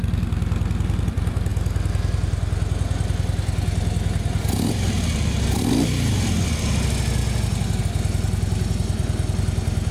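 2013 Harley-Davidson Street Glide's 103 cubic-inch V-twin idling through its factory exhaust, fairly quiet. About four and a half seconds in, one throttle blip makes it rise in pitch and fall back to idle.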